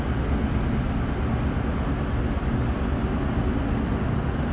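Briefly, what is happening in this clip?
Ferry underway.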